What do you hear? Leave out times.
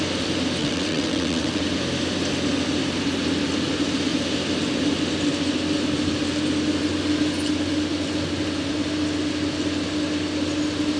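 Plasser PBR-400 R track ballast regulator running: a steady machine hum with a dense mechanical clatter, unchanging throughout.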